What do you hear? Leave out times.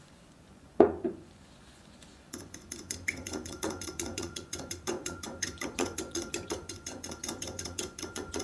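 Milk poured into a glass bowl.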